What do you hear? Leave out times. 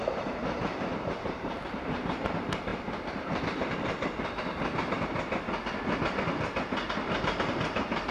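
Keihin-Tohoku Line E233-1000 series electric train arriving.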